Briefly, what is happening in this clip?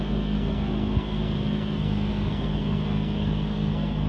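A small boat's motor running steadily as the boat cruises along, an even drone with no change in speed.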